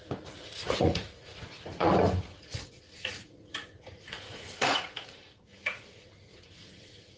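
Handling noise from a phone being set up on a tripod rig: scattered clicks, knocks and rubbing, with two sharp knocks about two seconds in and just under five seconds in.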